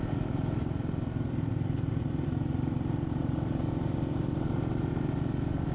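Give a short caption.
2018 Yamaha XT250's air-cooled single-cylinder engine running steadily under way on a dirt trail.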